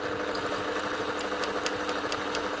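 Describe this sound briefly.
A machine running steadily.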